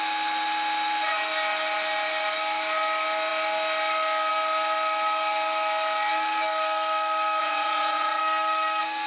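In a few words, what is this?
router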